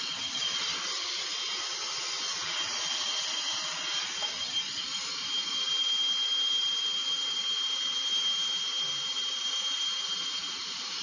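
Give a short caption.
Hand torch flame hissing steadily as it heats a copper sweat joint for soldering, with a thin high whistle running through it.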